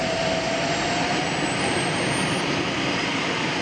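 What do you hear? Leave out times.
Small turbine engine of a scale F-16 RC jet running at idle with a steady high whine over a rushing hiss.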